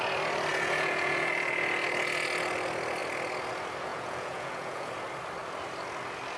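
Boeing 747-400F's four jet engines running with a broad rush and a steady high whine, swelling to a peak about one to two seconds in, then slowly fading.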